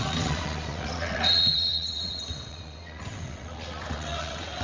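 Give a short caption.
A basketball bouncing on a hardwood gym floor, with players' voices calling out and echoing in the large hall.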